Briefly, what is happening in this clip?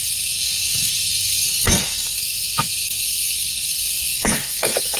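Hammer blows on stone: about a dozen sharp, irregular knocks, some single and some in quick clusters of two or three, over a steady high-pitched hiss.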